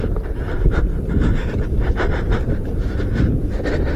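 Low rumble with scattered small crackles and scratches: an Inmotion V10F electric unicycle's tyre rolling along a dirt trail.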